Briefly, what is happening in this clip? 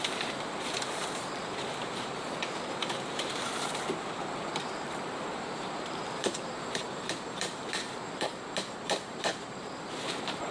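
Hammer driving nails into wooden poles and a tree trunk to fasten a plastic tarpaulin: scattered single blows.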